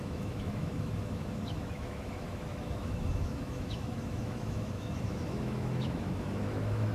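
Steady low rumble of road traffic, with a vehicle's engine coming up near the end. Faint short high chirps of a bird sound now and then over it.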